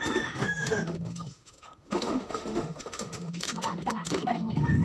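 Empty plastic bottles clicking and clattering as they are picked through by hand, with a rooster crowing near the end.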